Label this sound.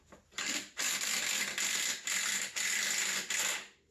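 power tool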